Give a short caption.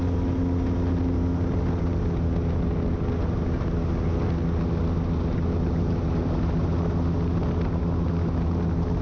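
Airboat engine and propeller running steadily.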